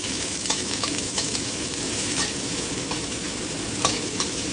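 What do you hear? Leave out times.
Garlic, shallots and onion frying in hot oil in a wok, a steady sizzle, stirred with a metal spatula that scrapes and clicks against the pan.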